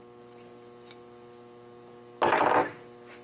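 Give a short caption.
Hammer striking a steel punch held against a C-clamp's screw on a steel block.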